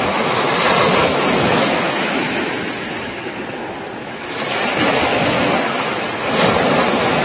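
Small waves washing up on a sandy beach, rising and falling in surges. A rapid series of faint high chirps runs through most of it.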